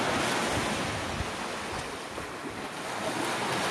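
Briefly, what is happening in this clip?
Small sea waves breaking and washing up a sandy beach.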